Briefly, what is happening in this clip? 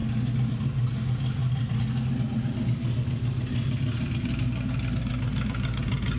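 1963 Dodge 330's 426 Max Wedge V8 idling steadily through open exhaust, loud and even with no revving.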